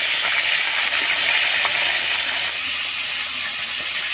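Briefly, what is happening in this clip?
Pieces of fish sizzling as they deep-fry in hot oil in an iron kadai, a steady crackling hiss that swells and softens in stretches. A steel spatula clicks and scrapes now and then as the pieces are turned.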